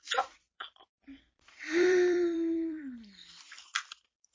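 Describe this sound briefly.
Crinkling and clicking of a small boxed hard drive and its packaging being turned over in the hands.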